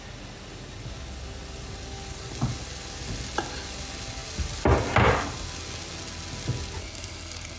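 Pancake batter sizzling on a hot, ungreased stovetop griddle plate, the hiss building steadily after the batter is poured. A few light knocks and two sharp clacks about four and a half seconds in come from utensils being handled.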